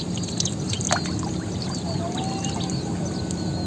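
Water trickling and lapping against the side of a small wooden boat, with a light knock about a second in.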